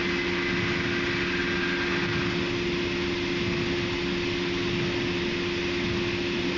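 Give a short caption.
Steady hum of idling workshop machinery with a constant low tone.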